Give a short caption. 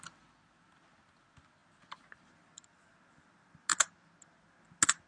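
Typing on a computer keyboard.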